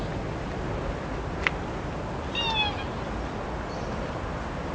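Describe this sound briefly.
Black-and-white stray cat meowing faintly.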